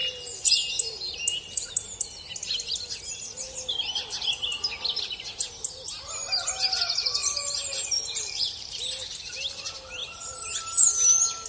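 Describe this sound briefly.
Wild birds calling.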